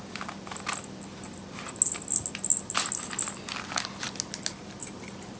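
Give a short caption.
Scattered rustling, crinkling and light clicks as cats paw at a wand cat toy on a string and brush against a nylon bag and plastic packet.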